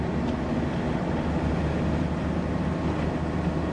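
The Noble M400's twin-turbocharged 3.0-litre Ford Duratec V6 cruising in sixth gear at a little over 3,000 rpm, heard from inside the cabin as a steady low drone.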